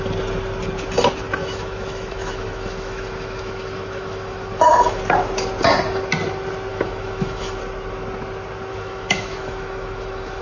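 Wooden spatula stirring thick okra soup with chopped ugu leaves in a metal pot, with scattered knocks and clinks of pot and utensils, the loudest a cluster about four and a half to five and a half seconds in. A steady hum runs underneath.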